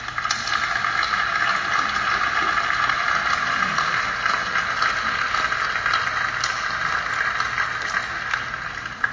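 Audience applauding, a steady dense clapping that tapers off near the end.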